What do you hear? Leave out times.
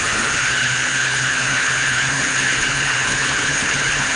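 FPV quadcopter's brushless motors and propellers whining, loud and close, the pitch wavering up and down as the throttle changes.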